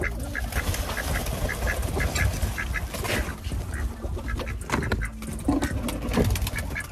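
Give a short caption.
Ducks quacking over and over, short repeated calls, above a steady low rumble.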